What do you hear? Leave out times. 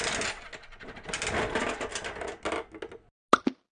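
Capsule-toy vending machine being worked by hand.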